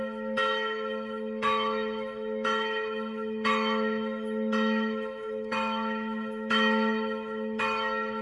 Imp. de Leglise, Chénelette, France - Chénelette - clocher
Chénelette - Rhône
clocher - 19h + Angélus
France métropolitaine, France, 26 August 2018, 19:00